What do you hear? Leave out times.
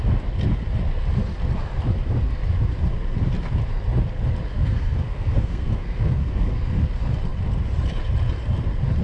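Wind rushing over the microphone of a handlebar-mounted camera on a moving road bike, a steady low buffeting rumble.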